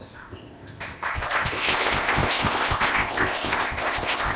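Audience applauding. The clapping breaks out about a second in and then holds at a steady level.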